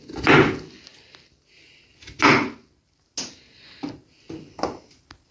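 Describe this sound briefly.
A knife slicing through a raw potato and striking a wooden cutting board.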